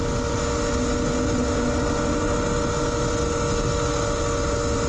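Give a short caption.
Electric motor of a Talaria Sting R MX4 e-bike whining at a steady cruising speed.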